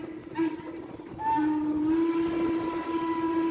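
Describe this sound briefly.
Steam whistle of Chesapeake & Ohio 2-6-6-2 Mallet #1309 sounding two long blasts with a brief toot between them, its pitch bending up a little as each blast opens and sagging as it closes. The train's running noise goes on underneath.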